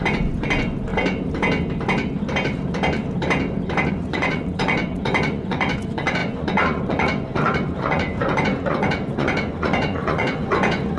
King Harry Ferry travelling across the river Fal
OKTAVA M/S + Cheap D.I.Y Contact Mic